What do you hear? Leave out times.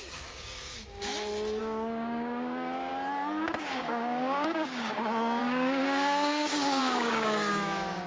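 Honda Formula One racing engines revving in turn, the pitch climbing and dropping again and again: first the 1964 RA271 1.5-litre V12.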